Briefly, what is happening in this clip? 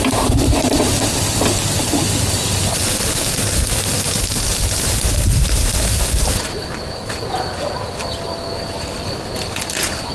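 Food cooking over an open fire.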